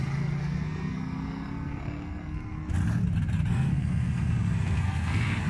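V8 engines at a drag race: the cars' engines pulling away under acceleration and slowly fading, then, about two seconds in, a sudden switch to a louder, rough V8 rumble from the Jeep Grand Cherokee's 5.2 V8 and a Ford Lightning pickup waiting at the start line.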